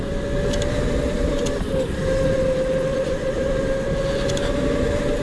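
Electric go-kart's motor whining at one steady pitch while the kart drives at speed, with a rushing noise underneath. The whine dips briefly about one and a half seconds in.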